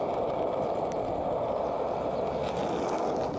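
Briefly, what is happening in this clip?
Skateboard wheels rolling over coarse asphalt.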